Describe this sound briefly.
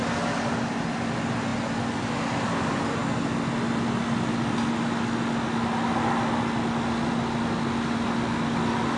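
Steady outdoor background noise with a constant low hum, like a city's ambient drone of distant traffic and machinery.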